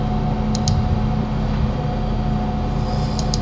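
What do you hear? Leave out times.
Computer mouse clicking.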